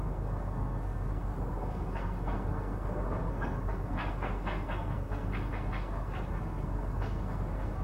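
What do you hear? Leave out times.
Steady low rumble.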